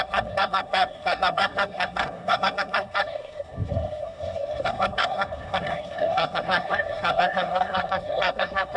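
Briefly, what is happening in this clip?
Snow goose calls: a dense, rapid chorus of high honks in three long stretches.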